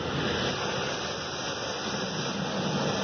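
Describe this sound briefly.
Car wash spray jets spraying water onto a car, heard from inside the car as a loud, steady rush.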